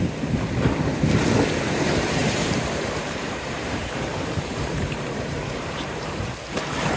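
Small sea waves breaking over low rocks and foam washing up the sand, swelling about one and a half seconds in and again near the end, with wind rumbling on the microphone.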